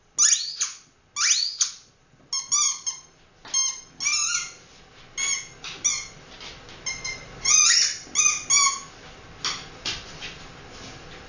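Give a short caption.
A squeaky rubber dog toy squeaks again and again as a puppy chews and tugs it. The squeaks are short and high-pitched and bend in pitch, often coming in quick runs of several.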